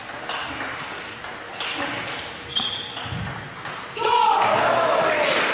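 Table tennis rally: the plastic ball clicks sharply off bats and table, with short high squeaks of shoe soles on the court floor. About four seconds in comes a louder voice call that falls in pitch, a shout as the point ends.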